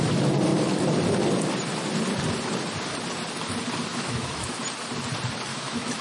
Thunderstorm in May, 2022
A nice storm in upstate New York (Danby). Some birds can be heard chipping in the background. Along with some unfortunate wind. No cars or human sounds can be heard.
storm, thunder, birds, rain, spring, birdsong, weather, thunderstorm, nature, raindrops, field-recording